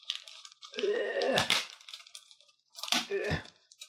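Scotch tape being peeled and pulled off a plastic sleeve, crackling and ripping, with two louder pulls: one about a second in and another around three seconds in.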